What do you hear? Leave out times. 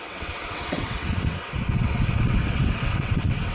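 Hand-held propane torch burning with a steady hiss as it heats a copper pipe fitting for soldering.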